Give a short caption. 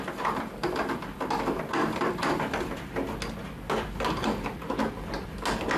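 Irregular clicks, knocks and rattles from the plastic parts of a Xerox WorkCentre copier being handled and unfastened by hand.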